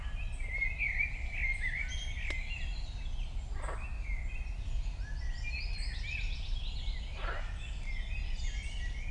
Königsheide, Berlin - forest ambience at the pond
6:00 drone, cars, s-bahn trains, frogs, more birds, some bathing
Deutschland, 23 May 2020